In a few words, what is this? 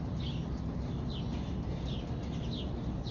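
bird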